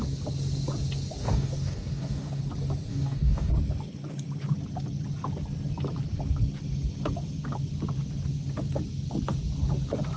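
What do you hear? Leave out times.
Electric trolling motor humming steadily at the bow of a bass boat, with small waves tapping and lapping against the hull.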